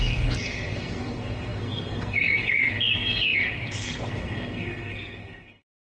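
Birds chirping in short, repeated calls, faint at first and brightest about midway, fading out just before the end.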